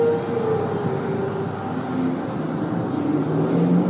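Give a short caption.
Street traffic noise: vehicles passing, with low engine tones slowly rising and falling in pitch over a steady rumble.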